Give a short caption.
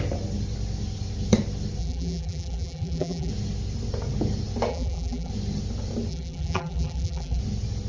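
Plastic bottles and tubs of toiletries being picked up and set down on a bathroom counter.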